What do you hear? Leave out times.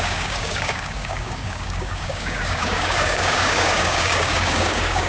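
Small sea waves lapping in among shoreline rocks, the water trickling and splashing steadily over and between the stones.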